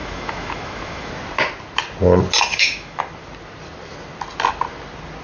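Metal Torx bit holder clicking and clinking against a Kirby vacuum wheel as it pushes pieces out of the wheel. There is a cluster of sharp clicks about one to two and a half seconds in, and a few more about four seconds in.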